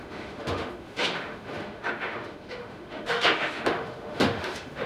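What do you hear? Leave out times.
Table football play on a Garlando table: irregular clacks and knocks as the ball is struck by the plastic figures and the steel rods are slid and spun.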